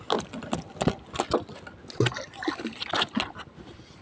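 Irregular clicks, taps and rustling of close handling noise as a hand works a fishing handline next to the microphone.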